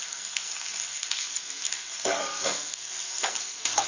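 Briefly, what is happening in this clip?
Diced ridge gourd sizzling steadily in hot oil in an aluminium kadai, just after being tipped into the pan.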